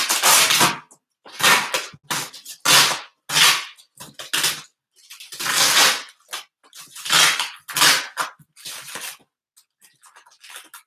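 Cardboard box being unpacked: a run of short, irregular ripping and scraping noises as packing tape and cardboard inserts are torn loose and pulled out, fainter and sparser near the end.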